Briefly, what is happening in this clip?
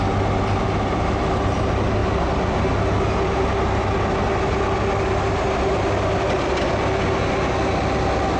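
Grand Central HST's class 43 diesel power car running under power: a loud, steady engine note with a held tone over it as the train moves through the station.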